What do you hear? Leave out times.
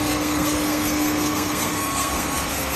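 Centerless grinder running, its abrasive grinding wheel working a steel bar with a steady gritty hiss over a steady hum from the 50 hp wheel motor and drives.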